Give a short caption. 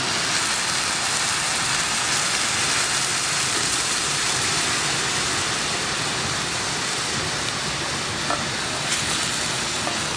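Buffalo meat and onions sizzling in a metal pot over a campfire.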